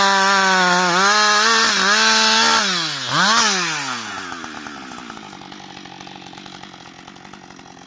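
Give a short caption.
Husqvarna 560XP two-stroke chainsaw idling with a short throttle blip.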